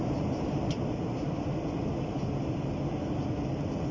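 Steady cabin noise of a jet airliner in flight, heard from inside the cabin: the even rush of engine and airflow, strongest in the low range and unchanging throughout.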